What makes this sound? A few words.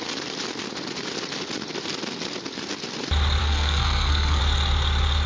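aircraft engine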